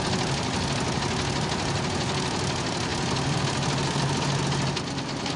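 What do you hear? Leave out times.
Multi-head industrial embroidery machine running and stitching, a steady dense mechanical clatter of the needle heads.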